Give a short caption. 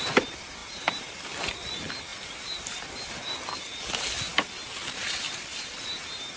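Night-time outdoor ambience.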